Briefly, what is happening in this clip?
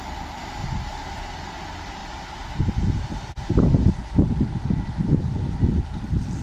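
A Class 66 diesel freight locomotive and its long train of open box wagons approaching and passing on the main line.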